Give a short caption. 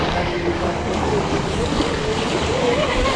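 Radio-controlled Pro Boat Blackjack 42 catamaran running out on the lake.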